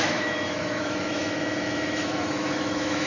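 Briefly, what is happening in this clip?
A steady mechanical hum.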